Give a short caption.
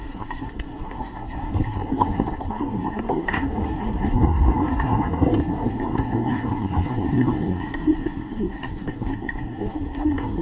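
Underwater sound heard through a diving camera's housing: a continuous low rumble and gurgle of water and scuba exhaust bubbles that swells and fades, with scattered faint clicks.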